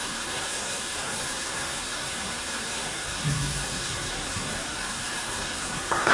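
Steady hiss of background noise, with a brief low thud about three and a half seconds in and a short, louder rustle near the end.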